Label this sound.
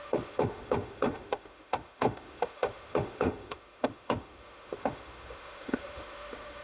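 chisel on metal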